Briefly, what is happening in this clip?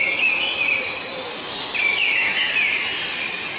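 Tropical forest ambience of birds calling.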